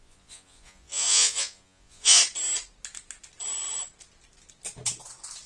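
Cordless screwdriver running in three short bursts, driving M3 machine screws into a 3D-printed plastic part, followed by a few light clicks of plastic parts being handled.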